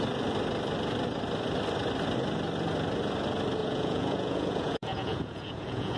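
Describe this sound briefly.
Steady motor-vehicle engine noise with a faintly wavering pitch.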